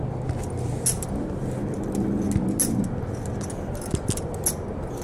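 A handful of light clicks and small rattles over faint room noise, two of them in quick succession a little after three and a half seconds in.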